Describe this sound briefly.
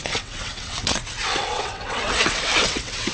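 Rustling of a heavy winter coat being pulled off.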